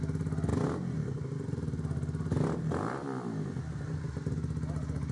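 Honda CBR125R's 125 cc single-cylinder four-stroke engine running at idle through a Scorpion aftermarket exhaust with its baffle removed. It is revved twice, briefly about half a second in and harder about two and a half seconds in, then drops back to a steady idle.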